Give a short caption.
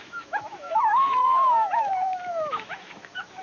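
Wolves whining and yelping in an excited greeting: many short, high, wavering whimpers.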